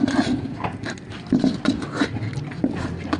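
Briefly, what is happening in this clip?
A steel knife blade scraping and tapping against a steel bowl while gathering and folding sticky, half-cooled jaggery candy syrup.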